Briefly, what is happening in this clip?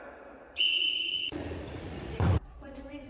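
Echoing gym sounds.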